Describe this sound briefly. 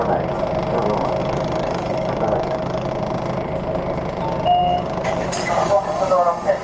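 Hino Blue Ribbon II city bus heard from inside.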